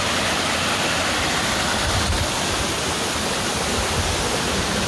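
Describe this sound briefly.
Steady rush of a tall, thin waterfall of about a hundred feet and the rocky creek below it, with little water flowing.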